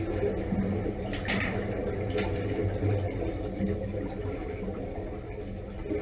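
Underwater noise heard through a submerged camera: a diver's helmet exhaust bubbling over a steady low rumble, with two sharp clinks about one and a half seconds in, less than a second apart.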